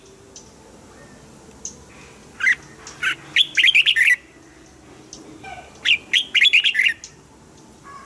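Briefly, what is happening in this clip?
Red-whiskered bulbul singing.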